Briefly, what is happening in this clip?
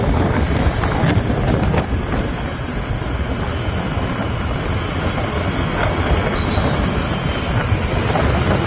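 Wind buffeting the microphone on a moving motorbike, a steady low rumble mixed with road and traffic noise.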